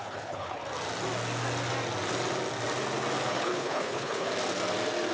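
Engines of full-size demolition derby trucks running hard, a loud mix of motor hum and exhaust noise that builds about a second in.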